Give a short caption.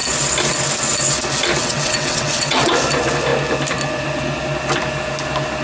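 Small metal lathe turning a brass bar down to 8 mm diameter.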